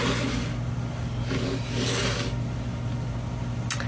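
Soft rustling and scraping as a tarot card deck is handled and slid across a tabletop, in two short spells, then a single sharp click near the end. A low steady hum runs underneath.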